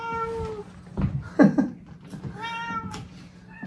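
A hungry house cat meowing: two long, drawn-out meows about two seconds apart, with a shorter, louder sound between them.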